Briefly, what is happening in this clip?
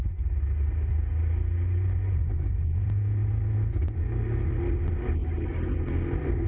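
Tuned 260 PS VW Golf V TDI race car's diesel engine running hard under load, heard from inside the stripped cabin. The engine note steps up and down several times as the car accelerates and slows through the corners.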